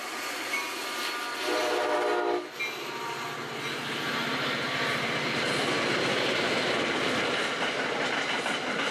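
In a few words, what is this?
train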